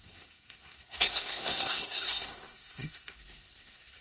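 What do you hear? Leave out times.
Cooking clatter at a gas stove: scattered knocks and clinks of a wok, pots and utensils being handled.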